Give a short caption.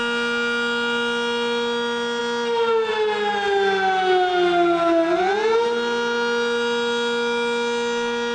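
Sentry 10V electromechanical outdoor warning siren sounding a steady alert tone, its level swelling and fading gently.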